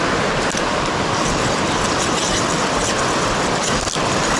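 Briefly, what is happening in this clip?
Steady rush of flowing stream water.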